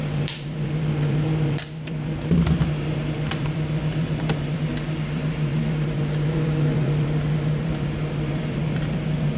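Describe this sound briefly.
Plastic clicks and taps from a Toshiba NB200-series netbook keyboard being worked free and lifted out of the case.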